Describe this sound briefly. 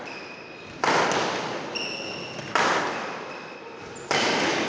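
Badminton training in a large, echoing hall.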